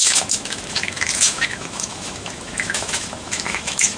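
Wet, irregular smacking and squelching of a mouth chewing a large wad of chewing gum, the loudest smack right at the start.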